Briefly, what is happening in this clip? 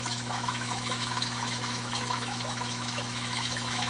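Aquarium filter running: water trickling and splashing over a steady low motor hum.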